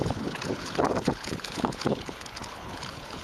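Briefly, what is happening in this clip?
Mountain bike riding over a rutted dirt trail: knobby tyres rolling on dirt, the bike and camera rattling, and wind on the microphone.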